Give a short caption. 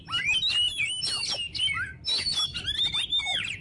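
Male oriental magpie-robin singing non-stop: a loud, rapid stream of varied whistles and chirps mixed with harsh crackling, clicking notes, the busy 'konslet' style that kacer keepers prize.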